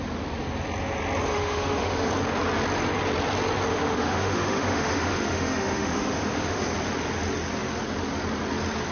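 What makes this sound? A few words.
race engines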